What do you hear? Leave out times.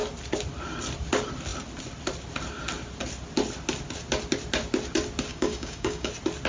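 Shaving brush working lather on the face: faint, soft wet strokes.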